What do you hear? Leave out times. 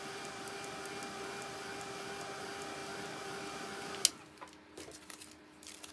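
Small handheld hair dryer running steadily, blowing on wet acrylic paint to dry it, with a steady whirr and a faint whine.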